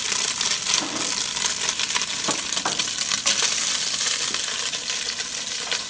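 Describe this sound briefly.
Smoked bacon sizzling and crackling in hot oil in a cast-iron Dutch oven, with frequent sharp pops, as its fat renders out over high heat.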